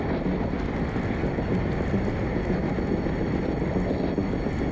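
Steady rush of wind and tyre noise from a road bicycle ridden at race speed in a criterium.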